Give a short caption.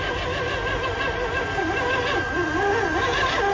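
Electric motors and geared drivetrains of RC scale crawler trucks whining as they drive over a dirt trail, the pitch wavering up and down with the throttle over a steady high whine. The sound grows steadily louder as the trucks come closer.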